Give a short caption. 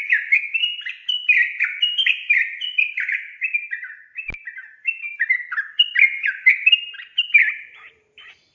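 Yellow-vented bulbul (trucukan) singing.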